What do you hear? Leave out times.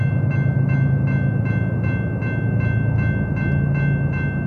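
Grade-crossing warning bell ringing steadily in even, rapid strokes as a Union Pacific freight train approaches, over a low rumble.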